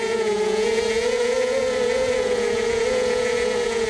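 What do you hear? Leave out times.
ZMR250 quadcopter's four brushless motors (Cheerwing 2204 2300 kV) and propellers whining in flight, heard from the onboard camera.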